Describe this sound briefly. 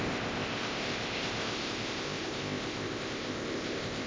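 Ocean surf breaking and washing up a sandy beach: a steady rush that swells as each wave breaks and eases between them.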